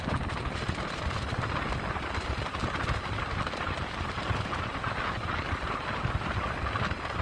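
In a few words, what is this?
cooling tower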